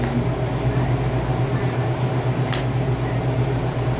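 Cockatoo tapping its beak against a metal bowl: a faint tap just after the start, then one sharp clink about two and a half seconds in.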